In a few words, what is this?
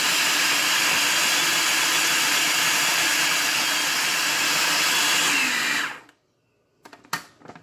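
food processor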